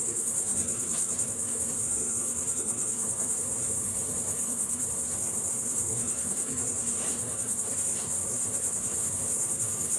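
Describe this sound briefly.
Insects trilling in a steady, shrill, high-pitched chorus that does not let up.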